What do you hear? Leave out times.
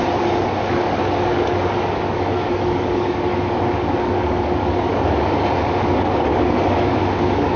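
Interior running noise of a Fukuoka City Subway 1000N-series train, with its Hitachi three-level IGBT-VVVF drive, under way in a tunnel: a loud, steady rumble of wheels, motors and car body.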